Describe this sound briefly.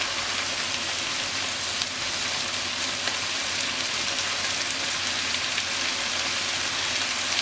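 Sliced pork and onion sizzling in a frying pan: a steady frying hiss that grows slightly louder, with a few small pops.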